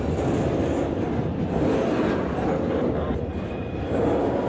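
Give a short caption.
Freight cars of a mixed manifest train rolling past at close range: a steady, loud rumble and rattle of steel wheels on the rail, with occasional clicks of wheels over rail joints.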